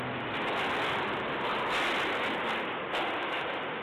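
New York City subway train pulling into the station, a loud, dense rumble of wheels on track that swells toward the middle and eases off a little near the end.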